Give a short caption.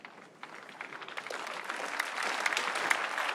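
A large congregation applauding.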